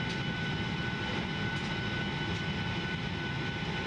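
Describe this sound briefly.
Boeing 737-700's CFM56-7B jet engines running steadily at low power while taxiing, heard inside the cabin as a constant low rumble with a steady high whine.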